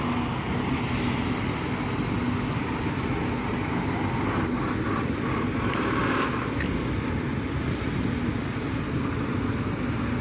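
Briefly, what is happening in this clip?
Scania truck V8 diesel engine running steadily.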